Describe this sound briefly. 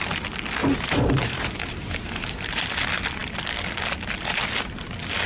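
Plastic packaging crinkling and rustling as a packet is torn open and handled.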